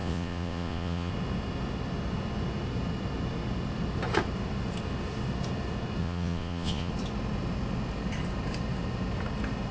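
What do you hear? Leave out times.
Eggs cracked against a stainless steel mixing bowl, a few sharp taps spread out.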